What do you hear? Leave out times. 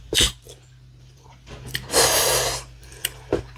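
Close-miked eating sounds of fresh young green tamarind pods.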